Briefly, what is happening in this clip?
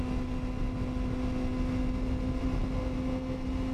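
Honda CBR400RR's 400cc inline-four engine under way at road speed, heard from a helmet camera with heavy wind rush on the microphone.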